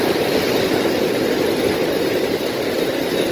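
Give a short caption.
Sea surf churning and washing against the rocks below, a steady rushing noise.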